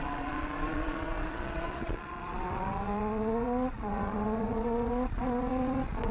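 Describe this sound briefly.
Triumph Street Triple's inline three-cylinder engine on its stock exhaust, pulling away from low revs and accelerating up through the gears. The note rises and drops back at each of about four quick upshifts.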